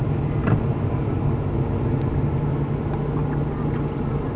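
Boat motor running at a steady speed: an even low drone, with a single short click a little under half a second in.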